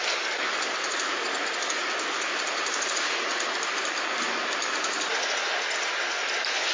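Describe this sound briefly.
Grooming scissors snipping through a poodle's leg and paw fur in quick, irregular cuts over a steady hiss.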